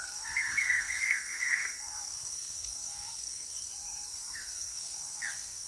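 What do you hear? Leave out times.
Forest ambience: birds chirping and calling over and over, with a steady high-pitched whine running underneath.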